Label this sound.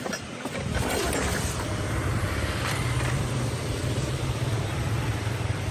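handling noise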